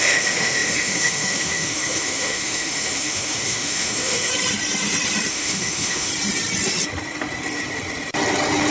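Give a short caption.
Bandsaw cutting through a log section: a steady whine from the machine and running blade over the hiss of the cut.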